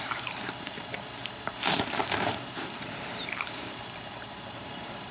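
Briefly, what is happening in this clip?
A beagle licking and nibbling at its own body: faint wet clicks and chewing sounds.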